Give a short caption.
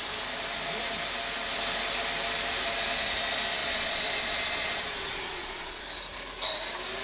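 Battery-powered electric hydraulic pump motor of an engine hoist starting up with a rising whine and running steadily with a loud hiss.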